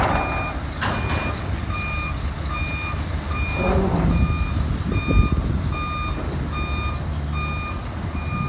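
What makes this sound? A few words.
reversing beeper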